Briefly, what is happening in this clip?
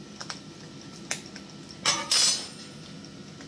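Slotted spatula scraping and knocking against a frying pan as an egg-coated sandwich is turned and pressed, over a steady low background hum.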